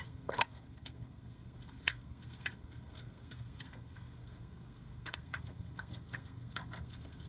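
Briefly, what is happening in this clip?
Irregular small metallic clicks and taps of a new oxygen sensor being handled and started into its threaded port on the exhaust pipe by hand.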